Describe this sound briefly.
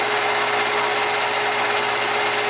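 Home-movie film projector running: a steady mechanical whirr with a constant hum, unchanging throughout.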